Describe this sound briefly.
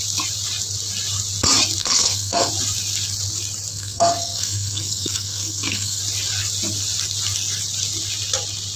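Egg and pounded aromatics sizzling in hot oil in a wok while being stirred and scraped with a metal spatula, with frequent sharp clicks and scrapes of the spatula against the wok.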